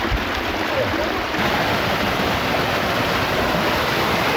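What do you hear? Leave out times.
Shallow mountain stream running over stones, with occasional low thumps.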